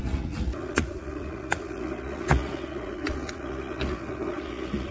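Propane camp stove burner running with a steady low roar under a moka pot, with several sharp metallic clicks over it.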